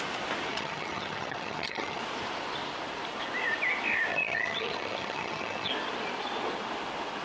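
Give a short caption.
Fledgling common kestrels calling.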